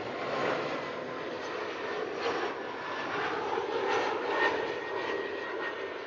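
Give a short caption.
Jet airliner engines passing the airfield.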